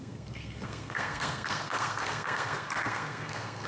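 Light, scattered hand-clapping from a small audience, starting about a second in: a few irregular claps over a thin haze of applause.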